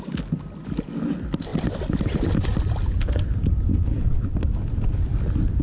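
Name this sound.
wind noise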